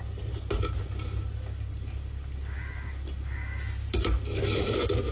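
Knocks and clatter of boiled chicken pieces being handled in a perforated aluminium strainer as they are set to drain: one sharp knock a little under a second in, a louder knock after about four seconds followed by about a second of clattering. A steady low hum runs underneath.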